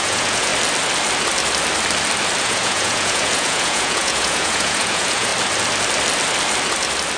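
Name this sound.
rain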